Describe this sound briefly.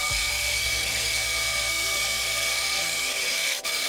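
Metal lathe running, its cutting tool turning a small metal part, with a steady machine whine.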